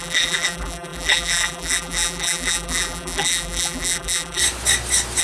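Two light metal clicks, then a quick regular rasping of metal rubbing on metal, about three strokes a second from about one and a half seconds in, as a machined part is twisted onto a steel tube by hand.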